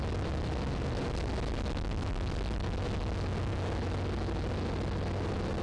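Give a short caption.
Aircraft engine droning steadily, heard from inside the cabin.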